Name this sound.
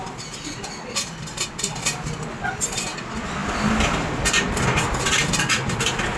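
wheel spokes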